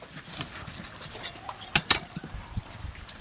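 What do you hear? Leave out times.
Scattered light taps and knocks as a steel try square and a pen are set down and moved on pine boards while marking out cuts.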